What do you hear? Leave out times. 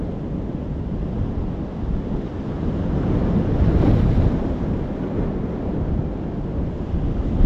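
Sea waves breaking on rocks and washing up a sandy shore.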